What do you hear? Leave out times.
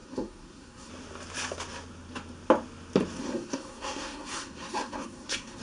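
Soft handling sounds of hand-sewing a book: thread drawn through folded paper signatures and pages rustling.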